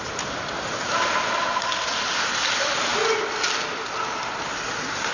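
Ice hockey arena during play: a steady wash of rink noise with skates scraping on the ice, a few sharp clacks of stick and puck, and faint calls from the players or stands.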